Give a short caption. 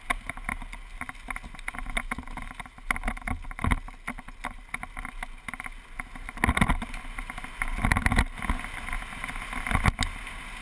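A GoPro HD camera mount rattling on a mountain bike during a downhill ride, a rapid, uneven clatter of knocks over tyre and wind noise.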